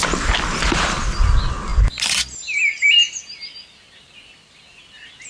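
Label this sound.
footsteps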